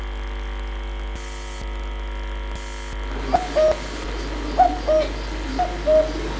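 Steady electrical mains hum with several evenly spaced tones. From about halfway through, short two-note chirps come roughly once a second, each a high note followed by a slightly lower one.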